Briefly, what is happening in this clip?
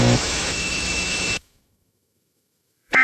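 Emergency Alert System end-of-message signal.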